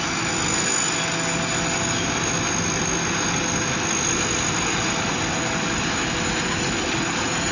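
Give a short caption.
Sitcharoen Kanchang rice combine harvester running while cutting rice: a loud, steady engine and machinery drone with a steady high-pitched whine over it.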